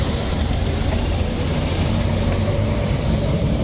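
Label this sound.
car engine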